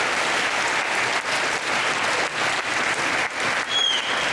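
Audience applauding steadily, with one short high whistle about three and a half seconds in.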